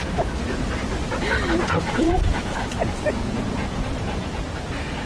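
A dog panting, with a sharp knock about two seconds in and a few short whine-like sounds.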